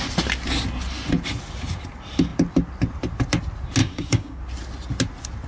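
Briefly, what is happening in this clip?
Hard plastic clicking and knocking as a coolant pipe fitting is worked into the plastic end tank of a new Valeo radiator for a BMW E38.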